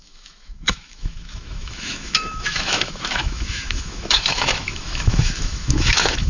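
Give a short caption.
Hand-tool blows.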